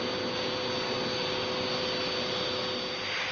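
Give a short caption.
Samsung Quiet Jet 1300 W bagged upright vacuum cleaner switching on and running loud, with a steady high whine over the motor hum, while it sucks up dirt through its hose.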